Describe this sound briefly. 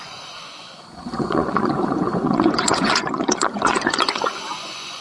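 Scuba diver breathing through a regulator underwater.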